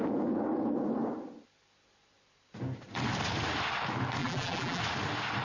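Loud rumbling blasts like explosions. The first fades out about one and a half seconds in, and after a second of silence a second one starts suddenly and runs on, with more hiss.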